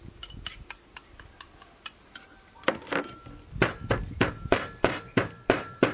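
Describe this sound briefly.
Wooden pestle pounding chili and garlic in a clay mortar.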